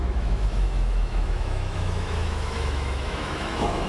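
A deep, steady low rumble.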